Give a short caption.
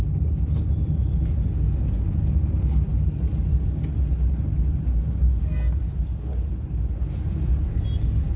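Steady low rumble of a car driving through town traffic, heard from inside the cabin, with a few short horn toots from the traffic around it.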